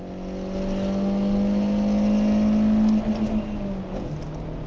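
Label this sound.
car engine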